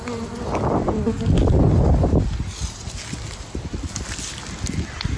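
Honeybees buzzing around an opened hive, a faint steady hum. About one and a half seconds in, a louder rushing noise rises over it for about a second.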